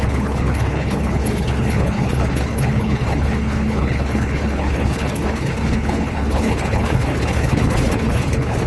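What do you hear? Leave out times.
A truck's engine and road noise heard from on board while the truck is driving: a steady low drone with a faint steady hum above it.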